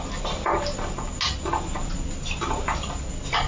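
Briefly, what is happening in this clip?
A screwdriver tightening a terminal screw on the neutral link of an MCB distribution box: a scatter of small, irregular clicks and scrapes of metal on metal and plastic.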